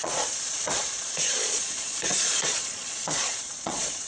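Wooden spatula stirring and scraping couscous upma in a metal pan, knocking against the pan about twice a second. A faint steady sizzle runs underneath as the last of the water cooks off.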